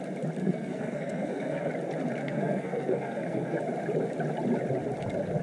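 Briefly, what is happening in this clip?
Underwater ambience picked up by a GoPro in its waterproof housing: a steady, muffled rushing noise with faint scattered clicks.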